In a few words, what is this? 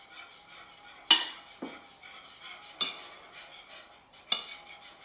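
spoon stirring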